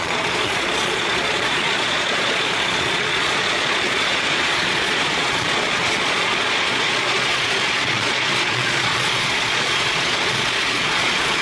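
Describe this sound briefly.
LBSC Heilan Lassie 3.5-inch gauge live steam locomotive running steadily under steam, its exhaust and wheel-on-rail noise blending into an even rush.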